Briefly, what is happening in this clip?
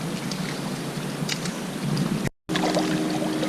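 Small waves lapping and trickling against a rocky lake shore.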